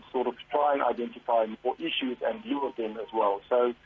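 A man talking continuously over a telephone line, the voice thin and narrow.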